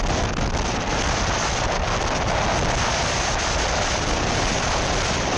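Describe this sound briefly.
Wind buffeting the microphone over the steady running noise of a moving passenger train.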